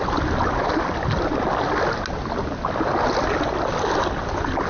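Water sloshing and splashing around a small boat moving through shallow water along the reeds, with light scattered knocks and one sharp click about two seconds in.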